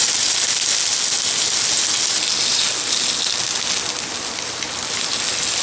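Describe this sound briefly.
Horse meat and its fat sizzling and spitting on a hot cast-iron grill plate.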